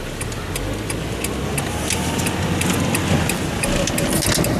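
Car engine and road rumble heard inside the cabin, getting louder as the car picks up speed, with a quick regular ticking of the turn-signal indicator over it.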